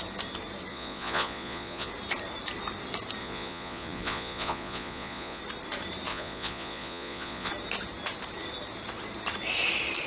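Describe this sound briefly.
A deck of playing cards being shuffled by hand: faint, irregular soft clicks and taps over a steady hiss with a thin high-pitched whine.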